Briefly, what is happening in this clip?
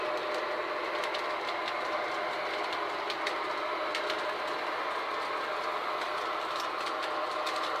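O-gauge model trains running on three-rail track.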